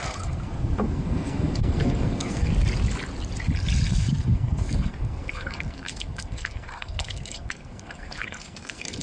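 Water poured from a bottle into a small pot, then poured from the pot over raw chicken pieces in a wok, followed by hands swishing and squeezing the meat in the water with small splashes. This is frozen chicken being rinsed before blanching.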